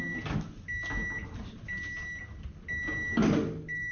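Microwave oven beeping at the end of its timed cycle: a steady high beep about once a second, each lasting about half a second, five times. Near the end a loud clunk comes as the microwave door is opened.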